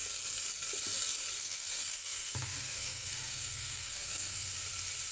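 Freshly washed, wet rice sizzling in hot oil with whole spices in a pressure cooker, a steady hiss with a few light clicks. A low hum sets in about halfway through.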